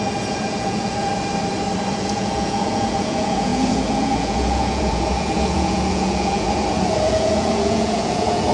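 MTR Tung Chung line A-Train heard from inside the car as it gathers speed. The traction motors whine in steady tones that shift in pitch about three-quarters of the way through, over a low rumble of the wheels that grows louder.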